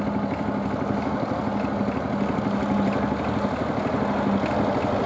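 Vintage Fordson tractor engine running steadily with an even, pulsing chug as it pulls a spring-tine cultivator.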